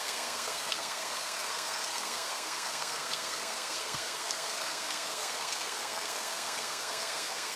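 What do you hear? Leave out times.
Steady rain falling, an even hiss of drops.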